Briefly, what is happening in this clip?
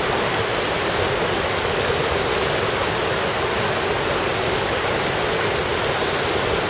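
Steady outdoor forest ambience: an even rushing hiss with no distinct calls or events.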